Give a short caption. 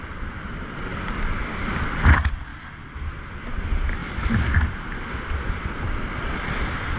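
Class IV whitewater rapids rushing loudly around a kayak, heard from the boat with water splashing on the camera's microphone and a few sharp knocks.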